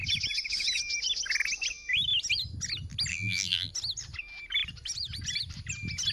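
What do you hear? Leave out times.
Bird-lure recording of a bulbul (kutilang emas) mixed with the calls of many small birds: dense high chirps and fast trills.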